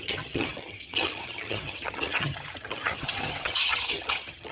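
Tortilla chips being bitten and chewed: scattered crisp crunches, densest near the end, with one dull knock about halfway through.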